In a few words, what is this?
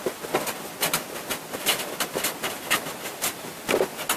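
marker writing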